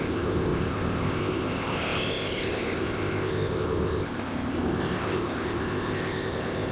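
Simson two-stroke moped engine running under way, its revs rising and falling as the throttle is worked, with a dip about four and a half seconds in.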